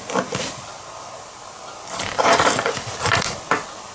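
Small Lego brick assemblies handled and set down on a wooden table: faint plastic clicks and taps, bunched in the second half, with one sharper click shortly before the end.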